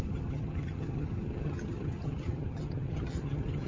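Mitsubishi Fuso large truck's diesel engine idling steadily, a low even rumble heard from inside the cab.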